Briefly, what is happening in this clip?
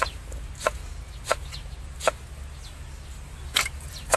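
Cleaver knocking on a wooden chopping block.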